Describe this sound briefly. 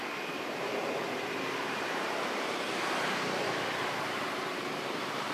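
Steady, even outdoor background din with no distinct events, and no monkey calls heard.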